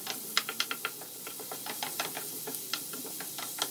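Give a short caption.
Baby potatoes and carrots frying in olive oil in a nonstick pan, sizzling while being stirred with a wooden spoon, with many small crackles and clicks of the spoon and food against the pan.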